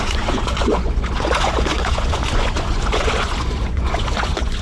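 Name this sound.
fish splashing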